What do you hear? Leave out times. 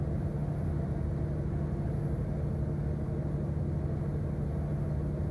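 Inside the cab of a Peterbilt 579 semi truck at highway cruise: a steady low engine drone with road noise.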